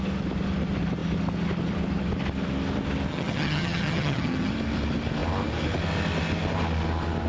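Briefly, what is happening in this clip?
Stinger dirt-track race car with an automatic transmission, heard from inside the cockpit, its engine running hard at racing speed with the pitch stepping up and down.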